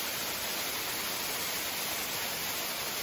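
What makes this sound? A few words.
waterfall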